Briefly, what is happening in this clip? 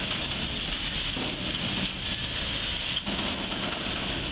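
Freight train of rail tank wagons rolling slowly past close by: a steady rumble and rolling noise of steel wheels on the rails, with occasional clacks.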